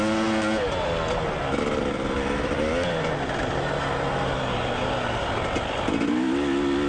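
KTM 300 two-stroke dirt bike engine being ridden hard, heard close up from on the bike. The revs are high at the start, ease off after about a second and climb again near the end as the rider works the throttle.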